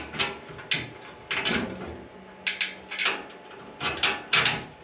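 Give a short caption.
Hand tools and bolts working on a metal truck bed rack's cross piece.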